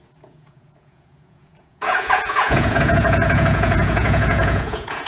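2008 Can-Am Outlander 800 XT's Rotax V-twin engine starting: the electric starter cranks briefly about one and a half seconds in, then the engine catches and runs for about two and a half seconds before dying away. The owner puts the successful start down to the ignition key now being inserted upside down.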